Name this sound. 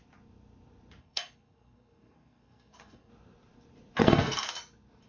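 chainsaw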